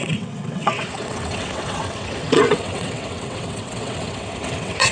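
Aluminium cooking pot's lid being taken off, with one sharp metallic clank about two and a half seconds in and a lighter knock near the end, over low steady background noise.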